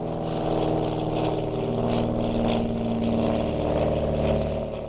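Piston engine of a light single-engine propeller plane running steadily in flight, a constant multi-pitched note that shifts slightly about two seconds in and fades away near the end.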